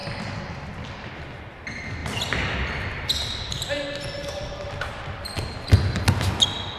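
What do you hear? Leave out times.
Indoor futsal play in a sports hall: players shouting and the ball being kicked and bouncing on the hall floor.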